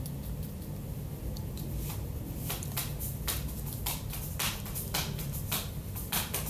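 Light, irregular clicks and taps of close handling, over a steady low hum.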